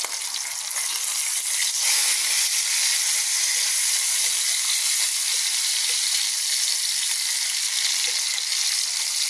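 Bacon strips frying in hot grease in a skillet: a steady sizzle that grows louder about one and a half seconds in, with a few faint pops.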